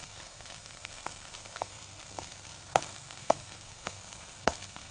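Footsteps: sharp, evenly spaced steps, a little under two a second, getting louder as the walker comes closer.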